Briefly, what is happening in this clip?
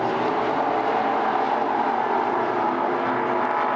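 A pack of NASCAR Truck Series race trucks' V8 engines running hard at racing speed on a dirt oval, a loud, steady, layered engine drone.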